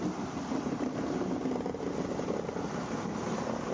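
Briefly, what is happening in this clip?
Class 66 diesel locomotive's EMD two-stroke V12 engine running steadily while it shunts a train slowly.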